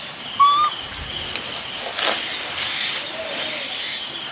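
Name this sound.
outdoor ambience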